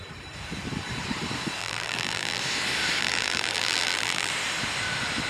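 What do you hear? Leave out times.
Small twin-engine business jet's rear-mounted turbofans running as it moves along the runway.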